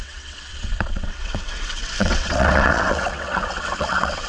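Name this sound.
waves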